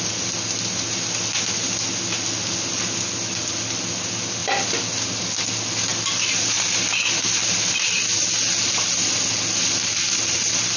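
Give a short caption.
Diced zucchini, ham and egg sizzling in a wok, stirred with a metal spatula that scrapes and taps against the pan now and then.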